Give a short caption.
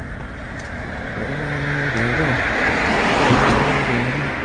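A road vehicle passing close by.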